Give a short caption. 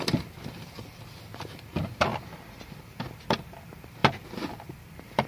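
Broody hen shifting on a straw nest as she settles her eggs under her, with irregular soft rustles and light clicks.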